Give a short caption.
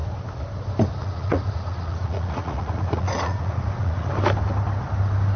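About five light knocks and clinks of camp cook gear being handled, scattered over a steady low hum.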